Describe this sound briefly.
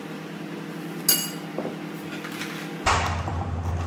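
Scattered clicks and knocks of plastic parts as a De'Longhi Nespresso coffee machine is taken apart by hand, about seven in all.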